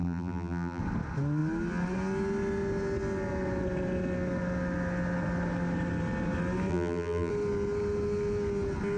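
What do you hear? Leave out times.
Snowmobile engine heard from on board.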